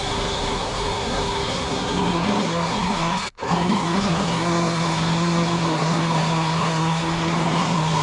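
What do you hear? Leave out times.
Cordless drill boring a hole through an aluminum dash panel, its motor running steadily under load as the bit cuts the metal.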